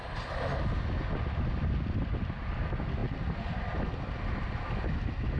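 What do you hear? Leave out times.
Scania S650 V8 truck on the move at low speed: steady engine rumble with road noise, heard through the open cab window.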